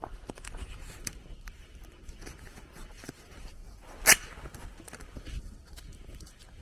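Soft footsteps of a person walking over grass and a dirt track, with scattered small clicks. One sharp, loud click sounds about halfway through.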